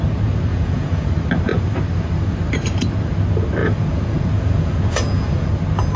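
Parts of a metal percolator coffee pot clinking as the coffee basket and its stem are handled and fitted into the pot: scattered sharp metallic clinks, the loudest about five seconds in, over a steady low rumble.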